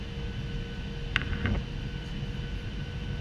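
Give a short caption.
Steady inside-the-cabin noise of a Ryanair jet airliner on its landing approach: the engines' hum and the rush of air.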